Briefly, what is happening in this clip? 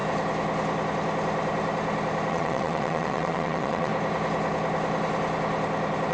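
Large cargo ship's diesel machinery running with a steady, even hum made of several low tones.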